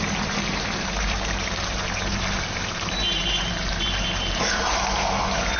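Mutton pieces sizzling steadily in a kadai as they are slow-fried dry (kasha). Near the end a spatula stirs and scrapes through the meat, making a louder, rougher scraping.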